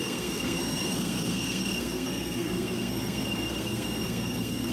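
Steady low rumble with an even, high-pitched whine, typical of a jet airliner's engines running close by on the airport apron.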